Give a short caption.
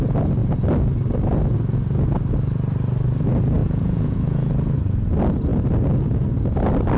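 A road vehicle's engine running steadily under wind rush on the microphone while riding along.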